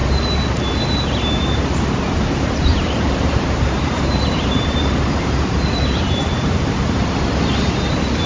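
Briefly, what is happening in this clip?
Outdoor riverside ambience: a steady low rumble.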